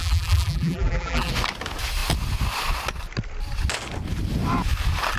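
Skis sliding over snow with wind rushing on the action camera's microphone, then skis scraping and knocking on a snow-park box, with several sharp clattering knocks.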